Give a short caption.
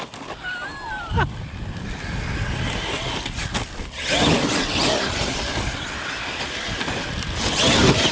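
Electric RC rally car driven hard on loose dirt, its motor whining up and down in repeated bursts of acceleration, with the hiss and spray of tyres sliding on sand and gravel.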